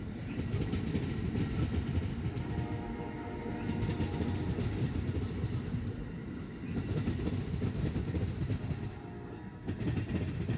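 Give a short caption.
An Amtrak passenger train's bilevel Superliner cars roll past at speed, wheels rumbling and clicking over the rail joints.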